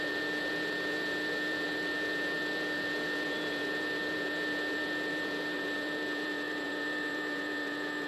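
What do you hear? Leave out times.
A model aircraft's electric motor and propeller running steadily at constant speed, heard from a camera riding on the aircraft: a continuous whine with a low hum, over rushing air.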